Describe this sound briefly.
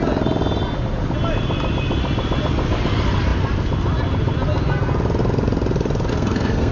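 Urban street ambience of motorbike and scooter traffic.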